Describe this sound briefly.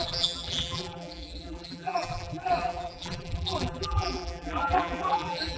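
Basketball game in a gym: a basketball bouncing on the hardwood floor as it is dribbled, with spectators' voices echoing in the hall.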